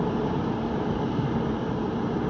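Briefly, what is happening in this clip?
SBST C951 (Bombardier Movia) Downtown Line metro train running through a tunnel, heard from inside the car: a steady, unbroken rumble of wheels on rail.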